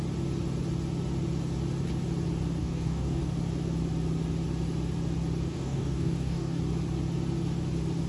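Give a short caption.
Inboard engine of a Nautique ski boat running at steady towing speed, a loud even drone with the rush of the wake and spray over it.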